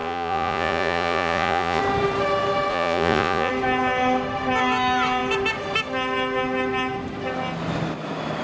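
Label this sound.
air horn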